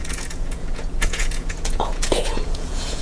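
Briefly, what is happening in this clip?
Fingers picking food scraps off aluminium foil: a steady scatter of light crinkles and clicks.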